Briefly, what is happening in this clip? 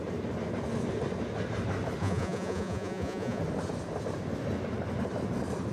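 Freight cars of a long mixed train (autoracks, tank cars and covered grain hoppers) rolling past at speed, a steady loud rumble with the wheels clattering over the rail joints.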